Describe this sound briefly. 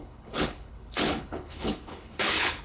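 A cardboard box being cut and pried open by hand: scattered knocks, scrapes and rustles of cardboard, with a few sharper rasps.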